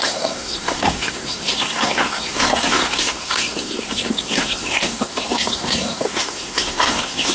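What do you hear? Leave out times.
Large knives chopping and splitting bamboo strips: irregular sharp knocks and cracks, sometimes in quick runs.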